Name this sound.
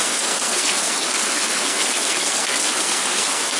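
rain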